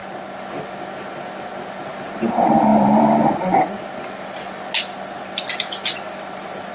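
A low, rough vocal groan lasting a little over a second, starting about two seconds in. It is followed by a few light clicks of colored pencils knocking together.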